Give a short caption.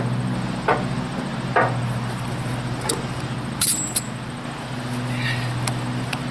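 A few sharp clicks and metallic knocks.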